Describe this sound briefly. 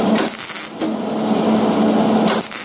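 MIG welder laying short stitch welds along a sheet-steel patch panel seam.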